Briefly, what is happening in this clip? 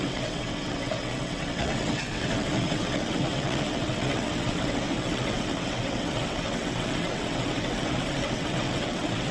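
Large inline multi-cylinder stationary diesel engine running steadily at an even speed, loud and dense with mechanical clatter.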